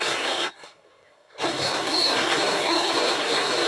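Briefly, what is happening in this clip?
Handheld electric drill boring a hole through plywood. It starts with a few short trigger pulses.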